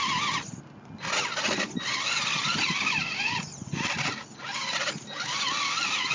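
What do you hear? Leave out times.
Traxxas Summit electric RC rock crawler's motor and geartrain whining under throttle in low gear, the pitch wandering up and down as it crawls over rocks, stopping and starting several times as the throttle is let off and reapplied.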